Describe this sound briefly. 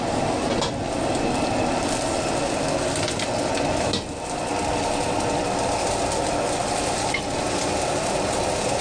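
Food sizzling and being stirred in a hot pan or wok, a dense steady hiss with scattered sharp clicks.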